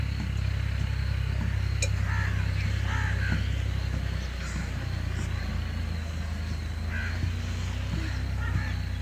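Outdoor ambience: a steady low rumble with scattered short bird calls, and a single sharp click about two seconds in.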